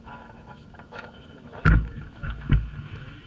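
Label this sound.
handling knocks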